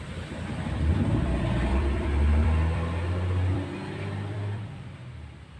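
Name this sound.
vehicle engine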